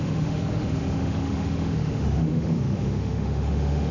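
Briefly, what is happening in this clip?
Cabin noise inside a 2012 Gillig Low Floor transit bus under way: a steady engine drone over road and tyre noise. The engine note climbs and swells a few times as the bus picks up speed.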